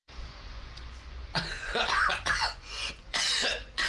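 A person's voice in about six short, loud bursts of coughing or cough-like sounds, starting about one and a half seconds in. Before them there is a low rumble.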